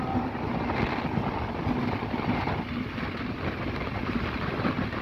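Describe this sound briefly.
Running noise of a moving passenger train heard from a coach doorway: wheels on the rails and rushing air, steady throughout.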